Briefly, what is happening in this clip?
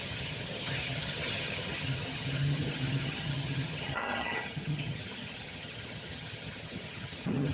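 Marinated pork liver slices sizzling in hot rendered pork fat in a wok as they are laid in one after another.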